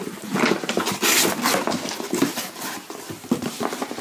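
Rustling and handling noises in short bursts as a package is opened by hand.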